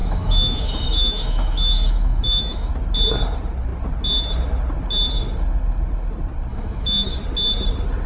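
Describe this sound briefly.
IFB Senator SXC 8 kg front-load washing machine's control panel giving a short, high beep at each press of its option button, pressed over and over.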